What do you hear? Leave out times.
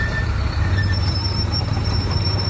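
Heavy diesel engine of a Komatsu bulldozer running steadily at work, its low note shifting several times, with a thin high whine coming and going.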